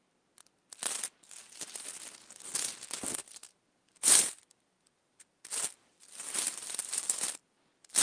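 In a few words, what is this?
coins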